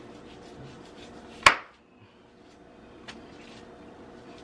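Knife trimming fat from a beef brisket on a wooden cutting board: faint slicing and rubbing, with one sharp knock of the blade or meat on the board about two seconds in and a lighter tick a little later.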